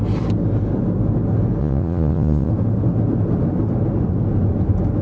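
Steady low rumble of a moving car heard from inside its cabin, with tyre and engine noise.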